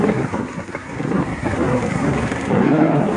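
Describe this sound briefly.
A vehicle driving along a rough dirt road, heard from on board.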